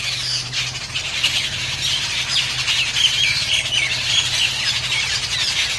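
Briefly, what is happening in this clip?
A flock of jungle babblers chattering.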